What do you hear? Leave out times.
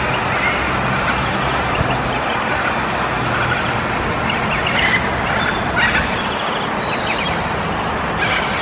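Long-billed corellas calling now and then with short, scattered calls, over a steady low rumble.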